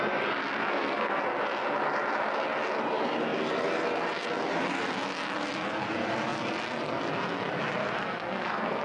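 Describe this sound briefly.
F-22 Raptor's twin Pratt & Whitney F119 turbofan engines heard from the ground during a flying display.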